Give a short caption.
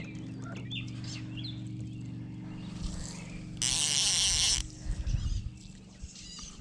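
Small birds chirping and calling throughout.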